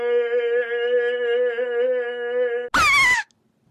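A man's long, loud held shout on one steady pitch with a slight wobble, breaking off about three seconds in. It is followed by a half-second, very loud, piercing shriek that falls in pitch: a jump-scare scream.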